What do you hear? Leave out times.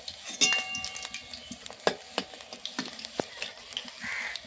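Rice vadas sizzling as they deep-fry in hot oil. A metal spoon stirs and knocks against the pan several times, and a few of the knocks ring briefly.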